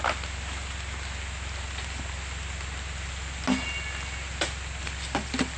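Heavy oil palm fruit bunches landing with knocks and thumps as they are loaded onto a lorry's stacked load: one knock near the start, then a cluster of five or six about three and a half seconds in, the first and loudest with a brief metallic ring. A low steady hum runs underneath.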